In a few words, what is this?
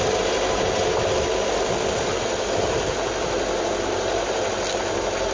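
diesel engine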